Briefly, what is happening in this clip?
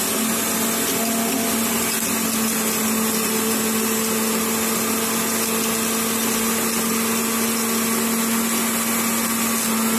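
Vitek VT-3653 1 kW centrifugal juicer running with a steady tone.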